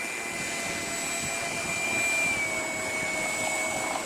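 Electric motor and propeller of a 59-inch Wolf Samson II radio-controlled biplane whining steadily as the model taxis on the ground, the pitch dropping slightly about two-thirds of the way through.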